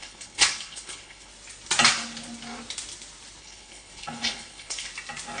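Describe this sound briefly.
Eggs sizzling as they fry in a nonstick frying pan, with a metal spoon scraping and tapping against the pan many times at irregular intervals.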